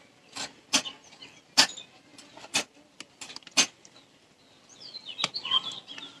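Five faint sharp clicks about a second apart, then small birds chirping quickly and repeatedly through the last two seconds or so.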